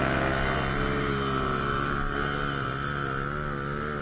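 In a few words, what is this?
dirt bike engine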